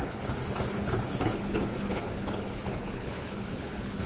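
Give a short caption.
Yellow TEC light-rail tram pulling into an underground station platform.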